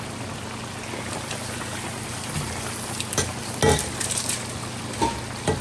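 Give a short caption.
Sauce sizzling faintly in a pan, with a few sharp clicks and knocks of kitchen utensils.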